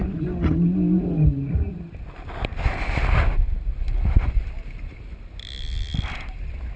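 Sea water splashing and sloshing against the side of a small fishing boat as a fish is brought alongside, with a single sharp knock about four seconds in.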